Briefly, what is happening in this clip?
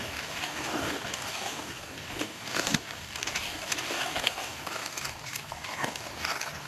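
Muddy shallow water splashing and sloshing as a fishing net is hauled and gathered through a drained pond, with irregular sharper splashes.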